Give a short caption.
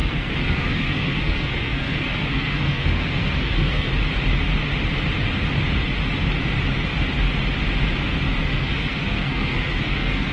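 Steady low rumble and hiss inside a moving car: road and engine noise, with no distinct events.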